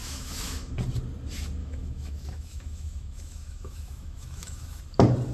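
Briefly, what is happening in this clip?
Hand-shaping bread dough on a wooden board: soft scattered taps and knocks from a bench scraper and hands handling the dough.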